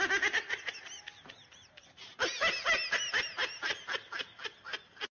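A person laughing hard in quick, high-pitched ha-ha's, in two runs with the second one louder, cut off abruptly near the end.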